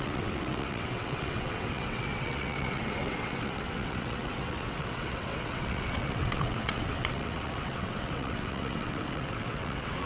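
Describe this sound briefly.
Cordless drill boring injection holes into a tree trunk, its motor whine rising and falling in three separate passes. Under it runs a steady low vehicle engine rumble.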